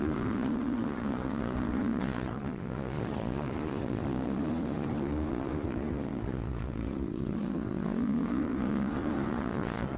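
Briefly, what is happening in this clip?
Dirt bike engine heard from the rider's onboard camera during a practice lap, its pitch rising and falling with the throttle through corners and straights.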